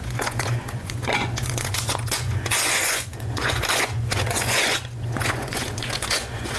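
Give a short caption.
Cardboard box of frozen chopped spinach being torn open, its paper wrapping crinkling and tearing irregularly as the block is worked out onto a plate. A steady low hum runs underneath.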